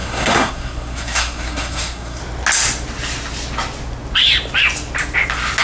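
Cardstock, clear plastic cutting plates and small metal dies being handled on a craft table: a series of short rustles and clacks, the loudest about two and a half seconds in.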